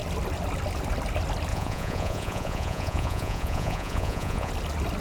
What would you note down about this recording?
A small river is flowing from the pastures and to the Seine river.